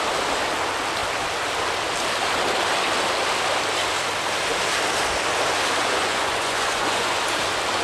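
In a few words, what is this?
ocean waves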